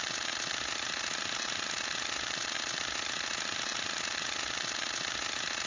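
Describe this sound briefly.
Canon EOS-1D X Mark II's mirror and shutter firing in a continuous high-speed burst: a very fast, even mechanical clatter that carries on without a break.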